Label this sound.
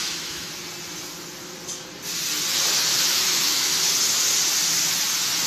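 plasma cutter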